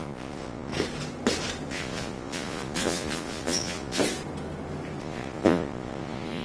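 Soft footsteps and clothing rustle as a person walks across a small room, with light clicks along the way and one sharper click about five seconds in.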